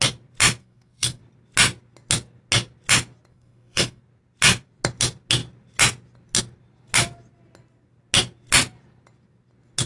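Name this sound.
folding knife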